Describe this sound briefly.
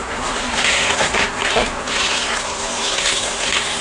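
Water jet from a hand-held hose hissing onto a truck's steel wheel and tyre and splattering on wet pavement.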